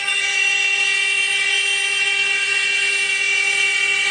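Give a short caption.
Eight spindles of a 4-axis rotary CNC router whining steadily at a fixed pitch while rough-carving.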